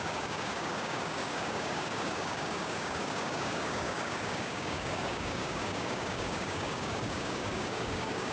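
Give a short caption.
Shallow, rocky river rushing over stones: a steady, even rush of flowing water.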